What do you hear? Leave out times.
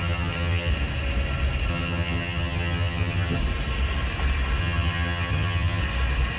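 An 800 W HDPE geomembrane welding machine running steadily as it travels along an overlapped seam of sheet, its small drive motor and gears giving a steady whine over a low rumble.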